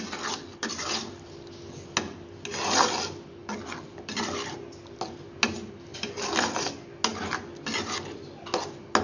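Metal spatula scraping and stirring thick chicken-and-onion masala in a pan, in irregular strokes about once or twice a second.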